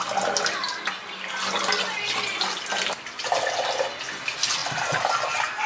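Tap water running and splashing over raw chicken pieces in a plastic mesh colander as a hand turns them over to wash them, with drips and wet knocks.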